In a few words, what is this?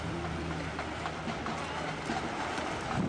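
ambient noise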